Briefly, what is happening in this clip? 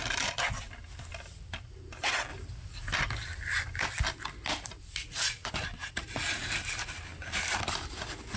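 Plastic DVD case being handled, opened and closed, with irregular clicks, snaps, scraping and rustling.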